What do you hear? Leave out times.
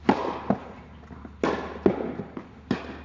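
Tennis rally.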